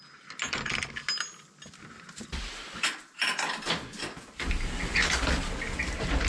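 Metal door latch clicking and a wooden door being opened with a brief squeak, then scattered knocks from a wire-mesh gate and a louder stretch of rustling and footsteps in straw bedding near the end.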